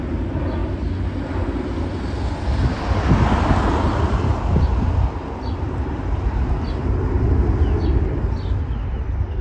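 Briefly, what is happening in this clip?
Twin-engine jet airliner climbing away after takeoff.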